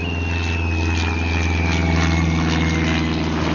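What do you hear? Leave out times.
Propeller-plane engine drone, steady and low-pitched.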